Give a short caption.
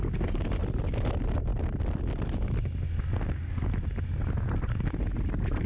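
Loud, steady wind buffeting the microphone of a moving motorcycle, a dense rumbling rush that fluctuates constantly.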